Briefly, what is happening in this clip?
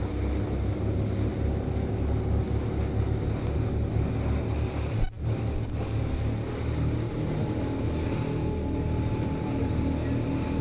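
Cheetah Marine powerboat running at speed through chop, its engine a steady drone under water rushing past the hull and wind buffeting the microphone.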